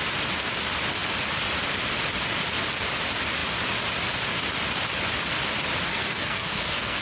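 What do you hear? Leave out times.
Steady rain falling on the leaves of a wooded backyard: an even, unbroken hiss with a few faint drips standing out.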